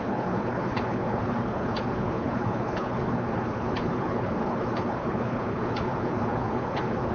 Soundscapes > Indoors
Living Room Ambiance
General indoors ambiance, the gentle hum of a tower fan, and a ticking clock. Works great for a low noise-floor background room-tone. Cut to loop. Recorded with a Tascam DR-100mkii, processed in Pro Tools
ambient, background, indoors, interior, living-room, room-tone, white-noise